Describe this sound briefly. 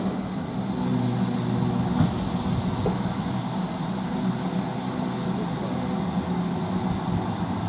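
A train running: a steady rumble and rushing noise.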